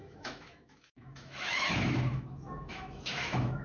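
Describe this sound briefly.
Handheld power drill run overhead in several short bursts, its motor whine rising as it speeds up at each start, with small knocks and clicks between runs.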